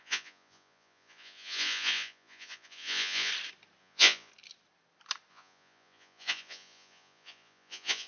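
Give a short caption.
Lego Technic plastic parts clicking and clacking as beams are handled and fitted onto a tread-link track.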